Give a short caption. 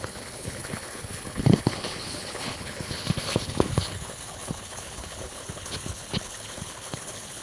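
Small woodland waterfall trickling and splashing steadily into a shallow stream pool, a constant hiss.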